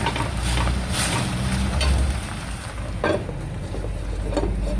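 Quintonil greens frying in a little oil in a clay cazuela, a steady sizzle. Several sharp clinks come from the glass lid and a cooking utensil against the pot.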